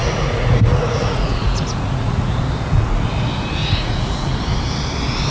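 Twin 70 mm electric ducted fans of a foam RC Boeing 737 model airliner whining in flight. The high whine grows louder and rises in pitch in the second half. A single low thump comes just under a second in.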